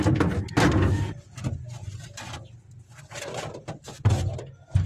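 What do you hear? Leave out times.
Metal clatter and scraping of a wrench and sheet-metal floor access panel as the cover over a Suzuki Multicab's engine and transmission is unbolted and lifted off.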